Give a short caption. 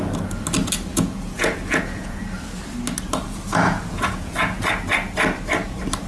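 Light, irregular clicks and taps of a small screwdriver and tools on a smartphone's frame as the charging-port screws are undone.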